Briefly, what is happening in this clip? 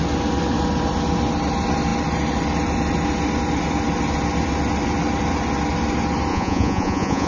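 FMWorld rice combine harvester running steadily while its unloading auger discharges threshed paddy into a trailer. The engine and machinery make a constant drone with a couple of fixed whining tones.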